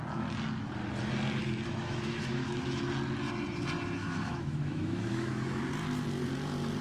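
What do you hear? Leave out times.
Several Ultra4 off-road race cars' engines running hard around the course, overlapping, their pitch rising and falling again and again as they accelerate, shift and back off.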